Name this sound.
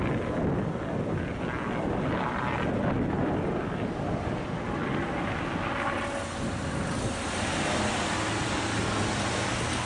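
wind noise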